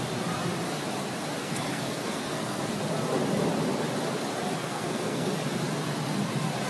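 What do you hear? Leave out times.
Indoor floor fountain letting out a cloud of mist, with a steady rushing hiss that holds at one level throughout.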